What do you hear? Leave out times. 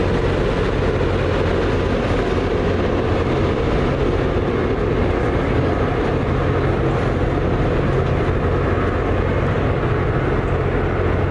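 Loram rail grinder train passing over a steel truss railway bridge: a loud, steady drone of its engines and rolling wheels.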